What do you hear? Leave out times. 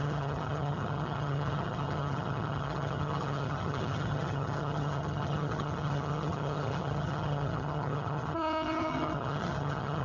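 Diesel locomotive running at speed, heard from its cab: a steady low engine drone over wheels running on the rails.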